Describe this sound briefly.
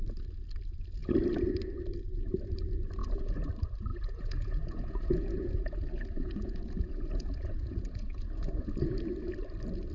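Muffled underwater water noise from a camera held just below the surface while snorkeling: a steady low rumble of moving water that swells and fades, with faint scattered ticks.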